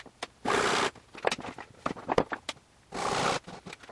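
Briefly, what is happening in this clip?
A hand tool cutting wood in short, irregular scraping strokes, with small clicks between them.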